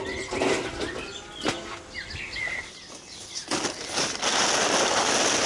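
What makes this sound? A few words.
plastic tarp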